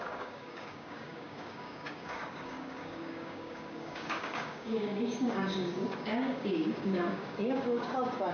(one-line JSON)
{"title": "Weimar, Weimar, Germany - Weimar train station ambience with skater", "date": "2020-07-22 16:45:00", "description": "smooth sound of train approaching, emerging and evolving skate textures, voice and spatial transition.\nRecording gear: Zoom F4 Field Recorder, LOM MikroUsi Pro.", "latitude": "50.99", "longitude": "11.33", "altitude": "239", "timezone": "Europe/Berlin"}